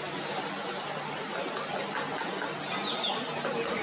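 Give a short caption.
Flameback woodpecker tapping at tree bark.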